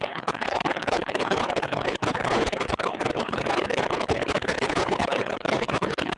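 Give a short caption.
Riding noise from a moving motorcycle: loud, distorted wind rush over the bike-mounted camera's microphone mixed with the engine, cutting out for instants again and again.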